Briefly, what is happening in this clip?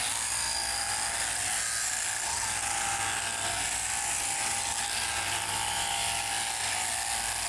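Electric sheep-shearing handpiece on an overhead-drive shearing machine running and cutting through fleece.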